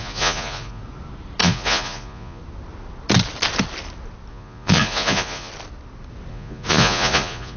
Sound effects > Natural elements and explosions
falling cone leaves powerful
Falling cone to the leaves heavily